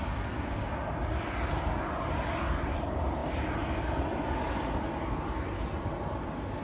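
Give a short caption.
Steady drone of jet airliners, a whine of several steady tones over a low rumble.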